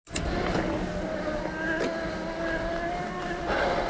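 Specialized Turbo Levo electric mountain bike's mid-drive motor whining steadily under pedalling, over a low rumble of wind and tyres rolling on grass. A few short knocks and rattles come from the bike over the bumpy path.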